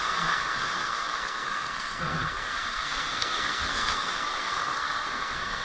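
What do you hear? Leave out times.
Creek whitewater rushing steadily around a kayak as it runs a small rapid.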